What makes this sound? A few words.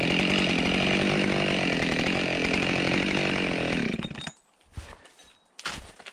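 chainsaw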